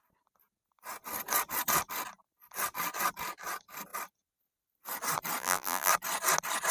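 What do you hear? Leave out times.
A dull blade being sharpened on a stone.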